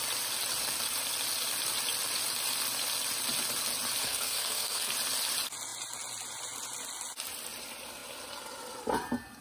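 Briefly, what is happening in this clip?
Marinated chicken pieces sizzling loudly in hot oil in a frying pan, in several stretches that start and stop abruptly.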